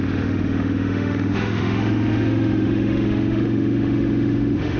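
Harley-Davidson Dyna Fat Bob's V-twin engine running under way at a steady cruise, its note shifting slightly about one and a half seconds in.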